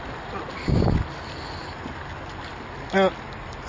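Steady outdoor hiss on a small action-camera microphone, with one short low rumble about a second in, like a gust or a knock against the camera. A man's brief 'Oh' comes near the end.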